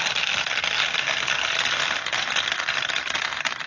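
Steel marbles rattling and clicking rapidly as a handful of them runs down through the plastic cubes of a Q-Ba-Maze 2.0 marble run, a dense stream of many small clicks that thins out and stops just before the end.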